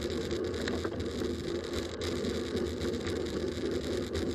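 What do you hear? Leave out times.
Steady loud roar of wind and road noise on a camera travelling with a bicycle at racing speed.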